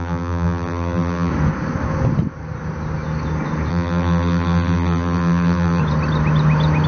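A distant engine droning steadily, fading briefly and then growing louder toward the end. Short high falling chirps repeat several times a second through the second half.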